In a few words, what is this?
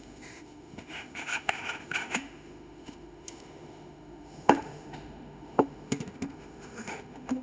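packaging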